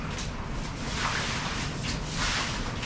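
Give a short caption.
Broom swishing standing water across a wet floor several times, over a steady rush of heavy rain.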